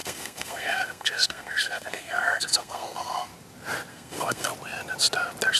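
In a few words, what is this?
whispering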